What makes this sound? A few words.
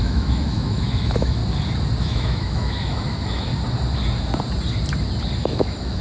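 thunder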